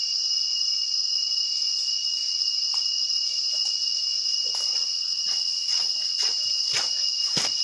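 Forest insects droning steadily in a high, even pitch, with a fainter second tone beneath. From about four and a half seconds in, footsteps crunch on dry leaf litter and come closer.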